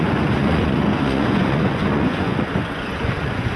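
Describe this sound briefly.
Wind buffeting the microphone over the rush and splash of choppy water as a keelboat sails fast through the waves in a fresh breeze. A steady noise with no distinct events.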